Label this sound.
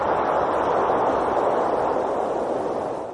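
wind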